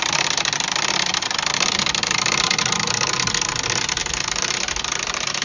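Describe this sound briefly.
Laser-cut basswood pump jack model running, its wooden gears and toothpick axles making a steady, fast mechanical clatter.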